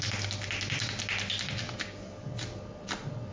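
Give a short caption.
A barber's hands tapping rapidly on a man's head and face in a percussive massage.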